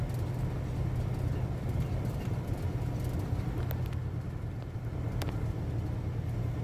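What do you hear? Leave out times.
Semi truck's diesel engine running steadily at low speed, heard from inside the cab, with tyre noise from a dirt road and a few brief rattles.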